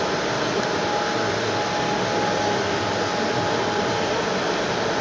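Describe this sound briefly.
AMADA HFA 330 automatic band saw running.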